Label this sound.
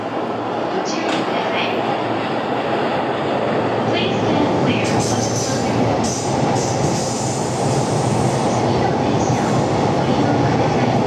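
train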